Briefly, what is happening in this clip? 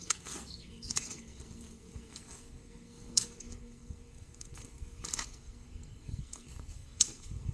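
A hand hoe chops and scrapes into soil, scooping dirt into a wicker basket, giving scattered, irregular knocks and scrapes.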